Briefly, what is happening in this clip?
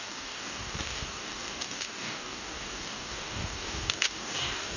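Dry sticks and bamboo leaves rustling and clicking as they are laid onto a small wood fire, with a handful of sharp clicks over a steady hiss.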